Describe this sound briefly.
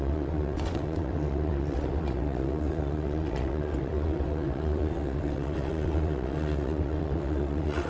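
A steady low machine drone with a constant hum.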